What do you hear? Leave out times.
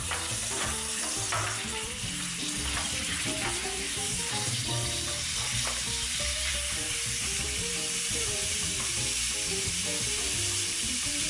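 Rib pieces sizzling steadily in hot oil in a stainless steel roasting tin as they are seared on all sides, with a wooden spatula scraping the tin and turning the meat now and then.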